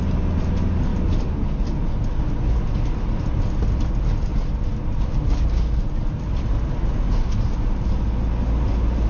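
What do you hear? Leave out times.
Steady low rumble of a car driving along a road: tyre and engine noise with no break.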